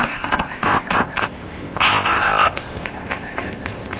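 Cricket players and onlookers shouting and clapping after a shot. There are scattered claps and calls in the first second and a half, and one loud shout about two seconds in.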